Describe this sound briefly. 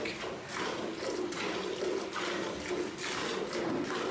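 A cow being milked by hand.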